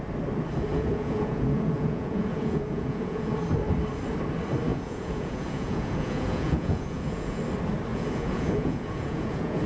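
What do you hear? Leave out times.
Inside a moving 81-765.2 'Moskva' metro car: the steady running noise of the train's wheels on the rails and its running gear.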